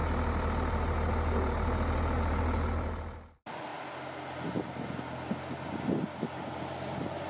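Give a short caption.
John Deere 948L skidder's diesel engine running.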